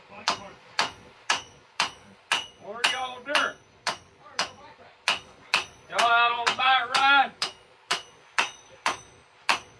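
Hand hammer forging hot steel on an anvil: a steady run of blows, about two a second, each with a short metallic ring.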